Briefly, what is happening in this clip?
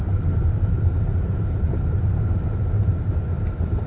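Steady low rumble of a vehicle engine running at low speed, with a faint steady high tone above it.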